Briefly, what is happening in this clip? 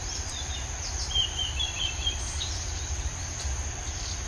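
Forest ambience.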